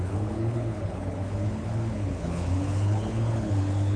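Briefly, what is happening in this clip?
BMW B58 turbocharged 3.0-litre inline-six, with a catless downpipe and stock exhaust, making a full-throttle dyno pull.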